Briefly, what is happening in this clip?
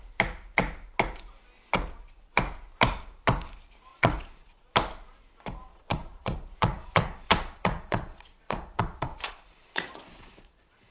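Small carving axe chopping into a green-wood spoon blank on a wooden chopping block.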